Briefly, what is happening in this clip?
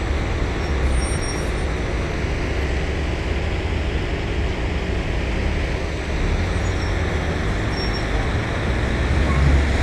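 Road traffic at a busy intersection: a steady rumble of engines and tyres.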